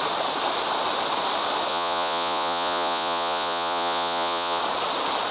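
Steady rushing of a fast-flowing river over rapids, the water noise stepping up just after the start and then holding even.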